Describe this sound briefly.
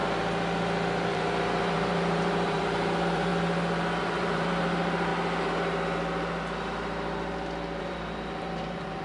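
Heavy equipment's diesel engine running steadily while lifting a dragline boom section.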